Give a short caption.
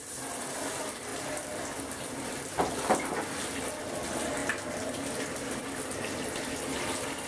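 Tap water running steadily into a basin as a plastic toy vehicle is rinsed under it, with a few short knocks of the plastic being handled.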